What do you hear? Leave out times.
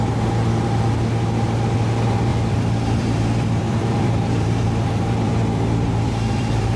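Light single-engine plane's piston engine and propeller droning steadily, heard inside the cabin on final approach.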